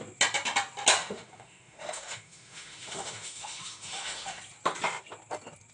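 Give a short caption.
Water splashing and pouring as a plastic dipper scoops from a large tub, with a few sharp knocks in between.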